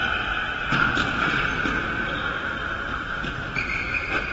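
Running footsteps knocking on a wooden sports-hall floor, with short high squeaks of sneakers and faint shouting voices, all echoing in a large hall.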